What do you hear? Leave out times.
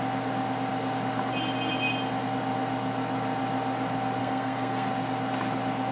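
A steady mechanical hum, like a fan or appliance running.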